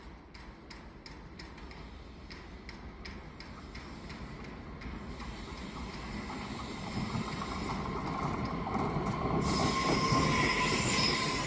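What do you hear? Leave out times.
Freight train hauled by an E494 electric locomotive approaching and passing, its rumble growing steadily louder.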